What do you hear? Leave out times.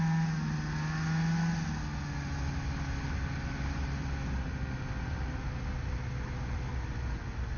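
Ultralight trike's 40-horsepower Japanese engine throttled back for the landing approach, running low under a steady rush of wind.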